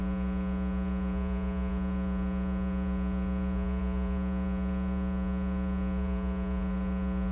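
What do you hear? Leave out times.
Steady electrical mains hum with many evenly spaced overtones, unchanging throughout, and a few faint clicks.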